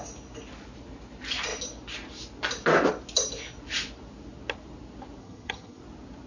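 Clattering and clinking of small hard household objects in a small room: a few bursts with the loudest about two and a half seconds in, followed by scattered light clicks.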